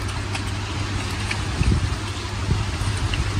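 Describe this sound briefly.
Kunekune piglets chewing and munching food up close, with irregular wet smacks and crunches.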